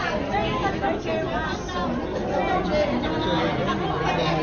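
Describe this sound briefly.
Indistinct chatter of many people talking at once, a steady babble of overlapping voices.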